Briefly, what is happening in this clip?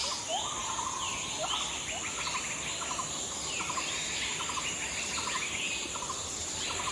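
Tropical forest ambience: a steady high-pitched insect drone.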